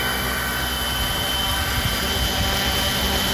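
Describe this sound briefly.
Electric 1/5 scale Saunders-Roe Skeeter RC helicopter spooling up.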